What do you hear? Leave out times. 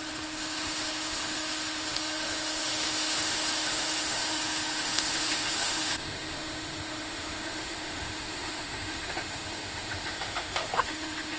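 Herb marinade and fish fat sizzling and hissing on hot coals under a spit-roasting salmon as it is basted. The sound comes in stretches that cut in and out sharply.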